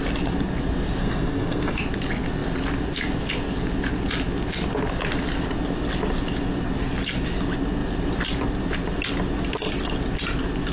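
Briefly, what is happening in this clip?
Eating sounds: scattered short clicks of a metal fork against a plastic bowl, with chewing and mouth noises, over a steady low background hum.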